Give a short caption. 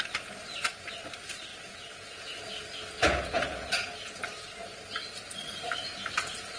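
Egg and potato bondas deep-frying in shallow oil, a steady sizzle with frequent small crackles and pops, while a metal slotted spoon turns them in the pan.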